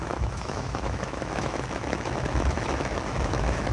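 Steady rain falling, a continuous hiss dotted with many small drop ticks.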